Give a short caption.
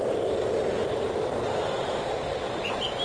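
A vehicle passing by.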